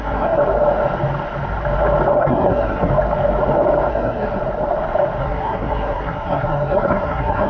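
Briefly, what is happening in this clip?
Corsair F-24 MKII trimaran under sail at speed in strong wind: a continuous rush of wind and water past the hulls with a steady hum underneath. Louder surges of water come several times as the boat drives through the chop.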